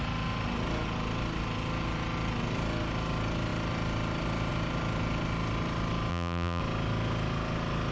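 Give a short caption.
Firman FPG 1500 portable four-stroke petrol generator running steadily under an electrical load.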